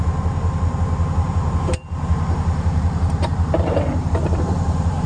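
Truck engine idling steadily, with a brief break about two seconds in.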